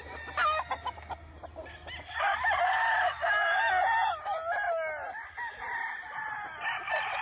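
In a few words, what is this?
rooster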